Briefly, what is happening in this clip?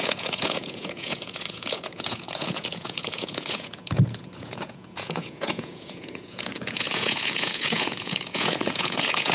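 2018 Diamond Kings hobby pack wrappers crinkling and tearing open, in several bursts of rustling with quieter gaps between.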